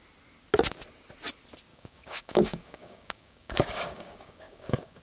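A few short knocks and clunks as a phone is handled and propped up on a wooden porch rail, with small clicks between them; the loudest knock comes about two seconds in.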